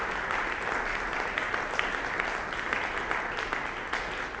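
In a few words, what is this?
audience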